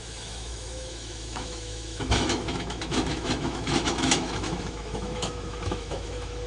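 Tata Hitachi crawler excavator's engine running steadily. From about two seconds in, a couple of seconds of rock crunching and clattering as the bucket scrapes into broken rock, then it settles back to the engine.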